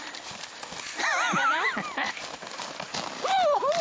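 A person's high, wavering vocal cries, twice: a little over a second in and again near the end, over irregular crunching steps of snowshoes in snow.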